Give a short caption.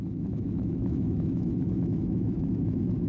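Jet airliner cabin noise during take-off and initial climb: the engines at take-off thrust make a steady, dense low rumble, heard from inside the cabin.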